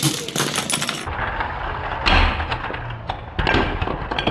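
Small plastic Lego-brick toy car clattering across a ceramic tile floor and crashing: rapid clicks in the first second, then sharp knocks of plastic on tile, the loudest about two seconds in and another near four seconds, as the car breaks apart.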